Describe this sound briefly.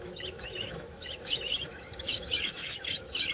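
Colony of budgerigars chattering and warbling, the mating calls of a breeding flock: a dense run of fast, high chirps with brief pauses now and then.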